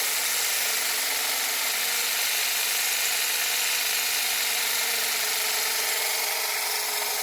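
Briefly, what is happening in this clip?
Electric drill with a core bit grinding a hole into granite.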